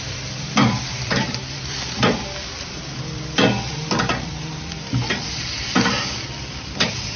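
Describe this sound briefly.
Metal tongs clicking and scraping against a wire grill grate as chicken wings are turned, about a dozen sharp clicks at irregular intervals. Underneath is the steady sizzle of the wings grilling over charcoal.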